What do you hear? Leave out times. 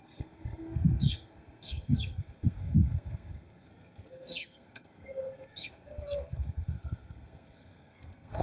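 House sparrows chirping: short, sharp, falling chirps in scattered ones and pairs, over dull low thumps.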